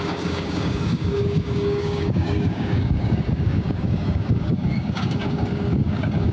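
Hitachi hydraulic excavator's diesel engine working under load as it digs and loads soil into a dump truck, with a steady whine that comes and goes.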